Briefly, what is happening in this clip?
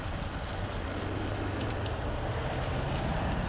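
Honda Civic Type R's turbocharged four-cylinder engine revving up and down repeatedly as the car is driven hard through a cone course, with tyre and wind noise on an outside-mounted microphone.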